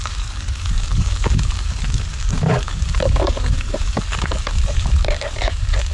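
Trout and its skin frying in a hot pan, a steady sizzle full of frequent sharp crackles and pops as the skin crisps.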